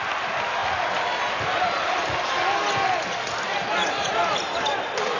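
A basketball dribbled on a hardwood court over the steady murmur of an arena crowd.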